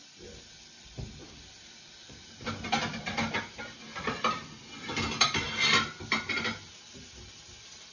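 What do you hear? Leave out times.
Metal tongs scraping and clinking against a metal roasting pan while roasted Cornish hens are lifted out of their juices, with a soft sizzle from the hot pan.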